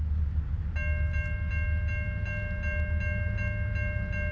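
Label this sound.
crossing bell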